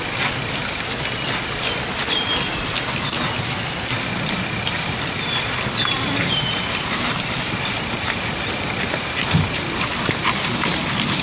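Saddled sorrel tobiano filly walking on grass: faint, irregular hoof falls with light clicks.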